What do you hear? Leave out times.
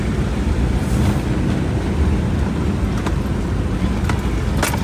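Car driving along a dirt road, heard from inside the cabin: steady engine and road noise.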